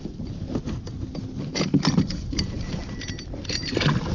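Wind rumbling on the microphone, with scattered clicks and knocks of gear against a fishing kayak's hull.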